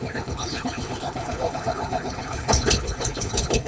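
Tractor engine sound running with an even chug of about seven beats a second, louder and with a rapid ticking clatter from near three seconds in.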